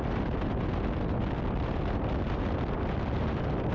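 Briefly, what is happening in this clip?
Wind buffeting an action camera's microphone on a moving scooter: a loud, steady rumble of wind noise.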